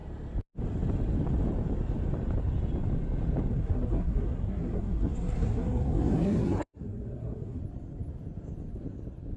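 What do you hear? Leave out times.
Wind and road noise of a moving vehicle, in three clips joined by abrupt cuts.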